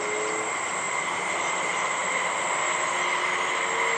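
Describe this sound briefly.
Steady whine of a multicopter's electric motors and propellers in flight, over a continuous hiss.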